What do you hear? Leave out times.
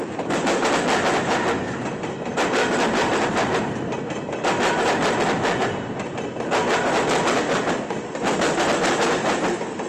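Freight cars of a long train rolling past close by: a loud, steady rumble of steel wheels on rail with clacking.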